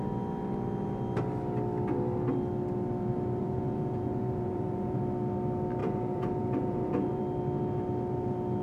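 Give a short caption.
Mimaki UJF-6042 UV flatbed printer running.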